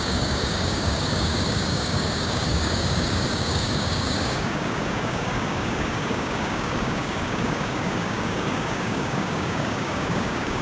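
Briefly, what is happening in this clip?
Waterfall, a steady rush of water falling over rocks.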